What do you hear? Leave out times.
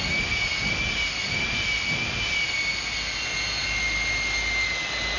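Jet semi truck's twin jet engines running hard with the afterburners flaring, the truck held on the strip rather than moving off.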